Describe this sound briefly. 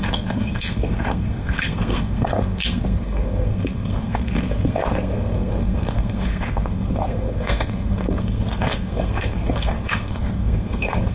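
Close-miked eating sounds of a person eating by hand: continual biting, chewing and crunching, with many sharp wet clicks of the mouth at irregular intervals.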